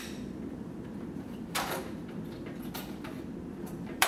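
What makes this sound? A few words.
conductor rail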